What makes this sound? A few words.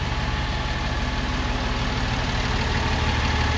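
truck engine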